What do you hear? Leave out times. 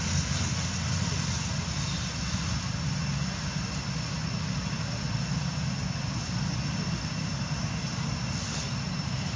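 Steady outdoor background.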